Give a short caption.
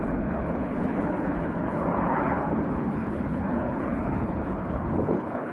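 Airbus A330-343 airliner's two Rolls-Royce Trent 700 turbofans at takeoff thrust as it lifts off and climbs away.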